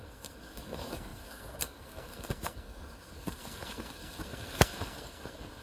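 Footsteps pushing through dense woodland undergrowth: scattered crackles of leaves and twigs, with one sharper twig snap about five seconds in.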